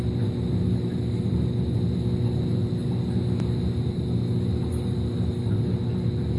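Saltwater aquarium's pumps and filtration running: a steady low hum and rumble with a faint steady high tone above it.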